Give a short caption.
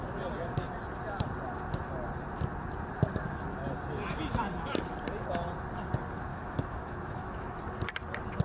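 Footballs being kicked back and forth in a close passing drill: irregular, sharp thuds of boots striking the ball.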